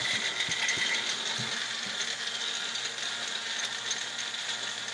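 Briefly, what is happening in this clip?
Magic Bullet personal blender running steadily as it blends a smoothie, its cup held pressed down on the motor base.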